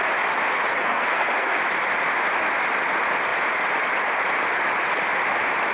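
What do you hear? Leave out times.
Large arena crowd applauding in a long ovation: steady, unbroken clapping.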